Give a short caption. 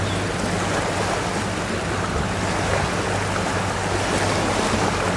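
Sea water washing with some wind noise on the microphone, and a steady low hum underneath.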